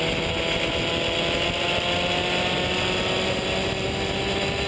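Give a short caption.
Onboard sound of an open-wheel race car at speed: its engine note over a steady rush of wind in the open cockpit.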